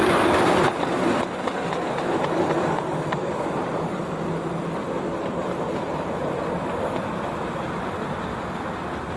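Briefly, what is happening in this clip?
Miniature 7¼-inch gauge steam train running on its track.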